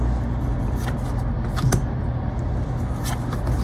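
Pokémon trading cards being flipped through by hand: a few faint slides and flicks of card on card, the loudest a little under two seconds in, over a low steady hum.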